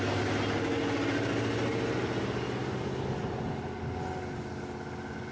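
Pickup truck driving past close by and away down a dirt track, its engine loud at first and then fading steadily as it pulls away.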